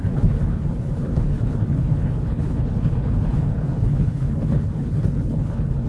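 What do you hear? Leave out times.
Steady low rumble of a car cabin while driving: engine and road noise with no change in pitch.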